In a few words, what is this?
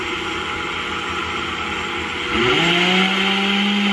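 blender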